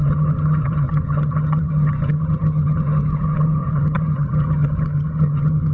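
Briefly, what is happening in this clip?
Onboard sound of an electric Power Racing Series kart under way: a steady motor and drivetrain whine with road rumble and rattling of the chassis.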